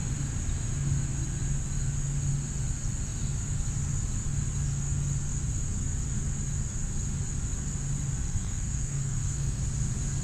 Paulding Ave, Northvale, NJ, USA - Neighborhood Ambience
This is a recording of the general ambience surrounding the neighborhood, as captured from a house on Paulding Avenue. Insects are heard throughout the recording, along with the occasional car, planes passing overhead, and the droning of a leaf blower in the background.
[Tascam Dr-100mkiii w/ Primo EM-272 omni mics]
Bergen County, New Jersey, United States, 24 August